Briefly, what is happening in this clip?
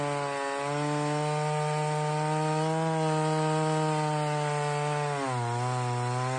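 Husqvarna 395XP two-stroke chainsaw with a 36-inch bar and skip-tooth square-chisel chain, running at full throttle as it rips a long cut down a wide log in an Alaskan chainsaw mill. Its pitch sags and recovers several times as the cutting load changes.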